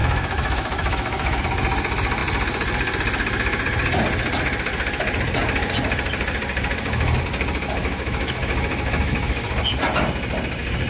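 Farmtrac tractor's diesel engine running steadily at low revs, with a couple of light knocks about three and a half and nine and a half seconds in.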